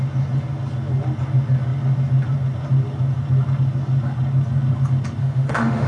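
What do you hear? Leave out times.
Steady low drone of a passenger train carriage.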